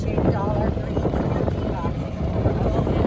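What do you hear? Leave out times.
A moving golf cart, heard from on board: a steady low rumble of the cart rolling, with wind buffeting the microphone.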